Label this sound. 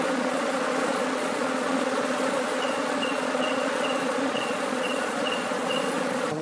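honey bee swarm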